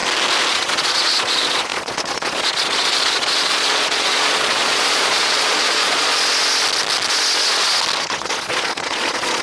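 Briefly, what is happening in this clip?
Rental go-kart engine running hard, its pitch rising and falling as the kart accelerates and eases off through corners.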